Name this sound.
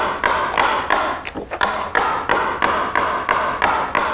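mallet and gouge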